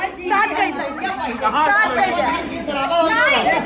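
A group of people talking and calling out over one another, many voices overlapping at once.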